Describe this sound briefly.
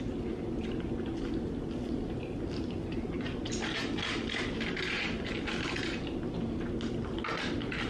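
Close eating sounds.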